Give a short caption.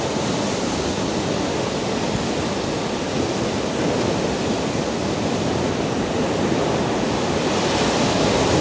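Rough surf breaking and churning over shoreline rocks in a continuous rushing wash.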